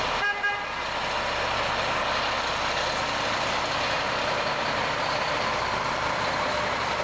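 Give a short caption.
Mack E7-300 12-litre inline-six turbo diesel of a 1992 Mack CH613 truck running steadily.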